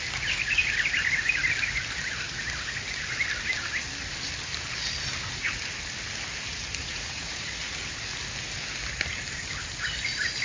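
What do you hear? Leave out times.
A high, rapid chirping chorus that swells and fades in waves.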